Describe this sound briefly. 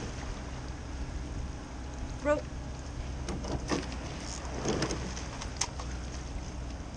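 Sculling boat being rowed at a steady rate.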